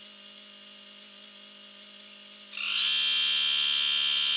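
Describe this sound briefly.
Sped-up time-lapse audio: a steady high-pitched machine buzz.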